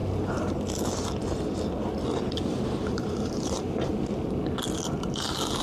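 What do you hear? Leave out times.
Close-miked chewing and crunching of a crisp fried bánh gối (Vietnamese fried pillow dumpling), with bites into the crust cracking at irregular moments.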